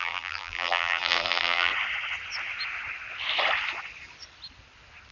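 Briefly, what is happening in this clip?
Small waves of a calm sea lapping and washing up a sandy beach.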